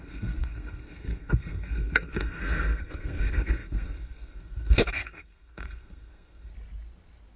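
Wind buffeting a helmet-mounted GoPro's microphone, with several sharp knocks and rubs as the helmet is handled and set down; the loudest knock comes about four and a half seconds in, after which the wind noise drops.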